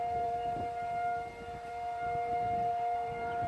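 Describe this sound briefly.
Outdoor civil-defense siren sounding a tornado warning.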